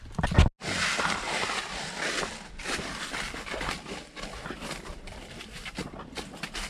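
Footsteps crunching and rustling through dry fallen leaves at a walking pace. The sound cuts out for a moment about half a second in.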